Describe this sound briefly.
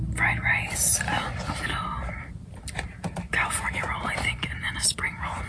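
A woman whispering close to the microphone, with scattered soft clicks and crackles from a clear plastic takeout container being handled.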